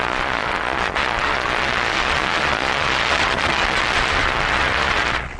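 Wind rushing over the microphone of a moving motorcycle, with the Royal Enfield Himalayan's single-cylinder engine running underneath. The wind noise drops away suddenly near the end.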